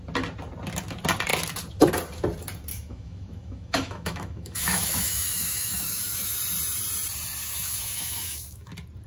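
Bathroom sink tap running for about four seconds, water splashing over a toothbrush into the basin, then shut off. Before and after it, sharp clicks and knocks of things being handled in and around the sink.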